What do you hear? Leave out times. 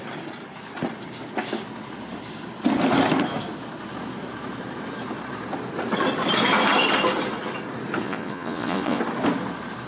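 Natural-gas Autocar Xpeditor garbage truck with a Heil Rapid Rail automated side arm running at the curb, with air-brake hisses and clanks and knocks.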